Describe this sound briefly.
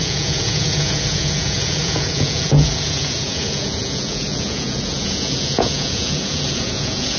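Beef burger patties sizzling on a flat-top griddle, a steady hiss, with a few sharp metallic knocks of kitchen utensils now and then.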